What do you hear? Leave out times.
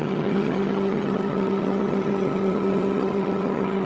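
A small boat's engine running steadily at one constant pitch under way, with the rush of water and wind around the hull.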